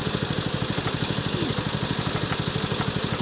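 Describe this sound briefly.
Engine of a custom Craftsman riding-mower mud mower idling steadily, with no revving.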